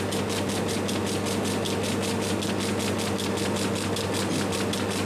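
UNIVAC 9300 line printer running, printing a table line after line as a rapid, even clatter of about eight strokes a second over a steady machine hum.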